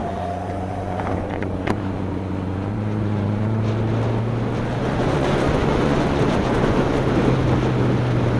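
Motorcycle engine pulling as the bike speeds up, its note rising slowly, with wind rushing over the microphone growing louder as speed builds. Two sharp clicks about a second in.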